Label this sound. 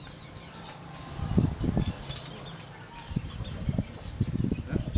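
chicken wings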